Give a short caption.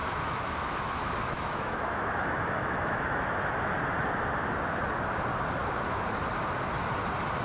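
Water rushing and churning down the stepped overflow of a dam, close by.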